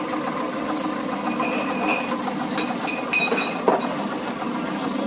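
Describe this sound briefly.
Sesame-dehulling machine running with a steady mechanical hum, its shaking tray feeding roasted seeds into a sieve.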